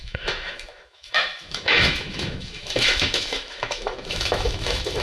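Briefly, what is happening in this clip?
A tablet's retail box being handled and opened: irregular scraping and rustling of the packaging with a few sharp knocks.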